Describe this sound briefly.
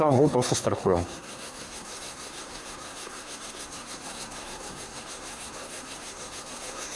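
Coarse Venev 100/80 diamond stone of a guided knife sharpener stroked along a vanadis 10 steel blade edge: a faint, steady rasping scrape, coarse grinding to remove chips and raise a burr.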